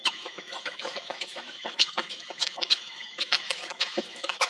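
Close-up eating sounds: wet smacking, chewing and sucking as a piece of cooked meat on the bone is bitten and gnawed, heard as a quick, irregular run of clicks and smacks.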